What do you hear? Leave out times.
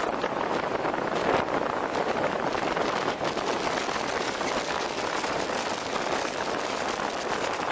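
Steady rush of wind and road noise from a moving car, picked up by a camera mounted on its roof.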